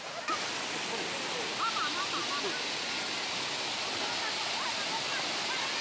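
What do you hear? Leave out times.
Waterfall pouring steadily into a rock pool, with people in the water shrieking and giggling at the cold in several short, high-pitched outbursts over the rush of water.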